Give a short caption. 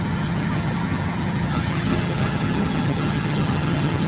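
A 1989 Gillig Phantom transit bus under way, heard from inside the rear of the cabin. Its Detroit Diesel Series 50 inline-four diesel and Voith D863.2 automatic transmission give a steady, loud drone, with faint whining tones above it that drift slightly in pitch.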